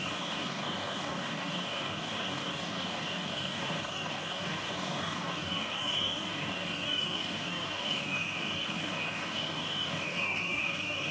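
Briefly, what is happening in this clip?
A 450 W Siemens food processor running continuously, its blade grinding raw pork into a smooth paste.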